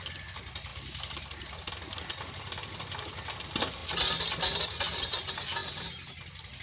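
Old Peter diesel engine running steadily at idle, a fast, even low thudding beat. About three and a half seconds in, a louder hissing rush rides over it for about two seconds.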